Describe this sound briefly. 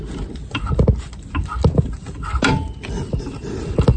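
Metal tools clicking and knocking against a motorcycle center stand and its coil return spring during fitting: scattered sharp metallic clicks at irregular intervals over a low rumble of handling.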